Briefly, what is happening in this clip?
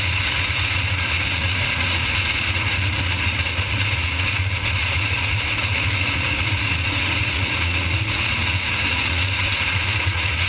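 Pontiac GTO's stock V8 at track speed, heard from the car under a steady loud rush of wind and road noise. The engine note rises and falls with the revs.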